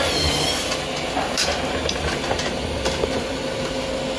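Roborock S7 MaxV Ultra robot vacuum driving up onto its dock: a low steady motor hum with a few light clicks, the sharpest about one and a half seconds in.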